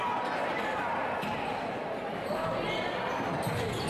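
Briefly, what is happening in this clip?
Basketball game in a gym: steady crowd chatter with a ball bouncing on the hardwood court.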